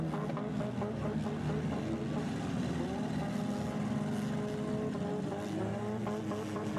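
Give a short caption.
Engines of several compact demolition-derby cars revving and running hard together, their pitches rising and falling as they accelerate, back up and ram each other.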